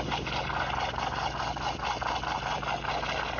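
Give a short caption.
Pressure washer engine running steadily under the rush of water as a sludge sucker attachment on the spray gun draws muddy water off the driveway edge, over 100 gallons per minute.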